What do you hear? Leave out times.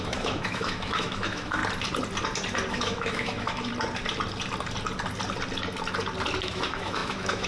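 Two pit bull-type dogs lapping milk from a plastic basin: a rapid, steady stream of wet laps and tongue slaps.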